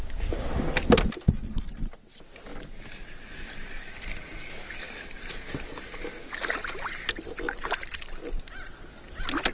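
Sounds of a canoe on the water: continuous splashing and water noise with several sharp knocks against the hull.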